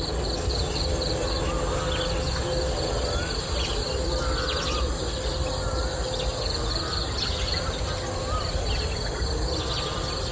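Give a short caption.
Open countryside ambience: a steady low rumble, with scattered bird chirps and a high, rapid pulsing call.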